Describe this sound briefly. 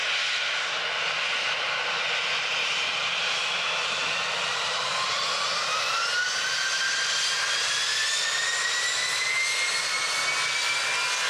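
Airbus A321's twin jet engines running as it taxis onto the runway.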